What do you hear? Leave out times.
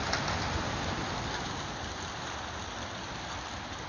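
Wingbeats of thousands of racing pigeons taking off together from the crates of transport trucks: a dense, even rushing whir that fades slowly as the flock climbs away.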